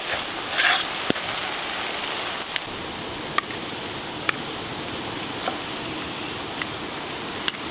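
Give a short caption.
Mushrooms and pork sizzling in a frying pan: a steady hiss with scattered sharp pops.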